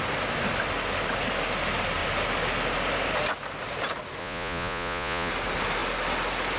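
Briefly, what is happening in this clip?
Muddy pond water rushing steadily through a freshly dug breach in an earthen dam and pouring down into the trench below, with the Case 580 Super L backhoe's diesel engine running underneath.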